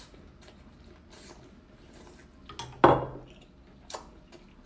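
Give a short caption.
Close-miked eating sounds as cooked lobster or crayfish meat is sucked from the shell: scattered small clicks and slurps.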